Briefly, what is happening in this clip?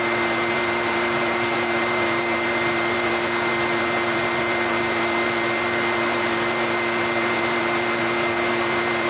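Echo backpack leaf blower's two-stroke engine and fan running at a steady speed: an even rush of air carrying a constant high whine and a lower hum, unchanging throughout.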